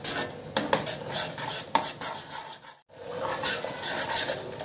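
Metal spoon scraping and knocking against a kadai as a thick besan gravy base is stirred while it cooks. There is a brief gap about three seconds in.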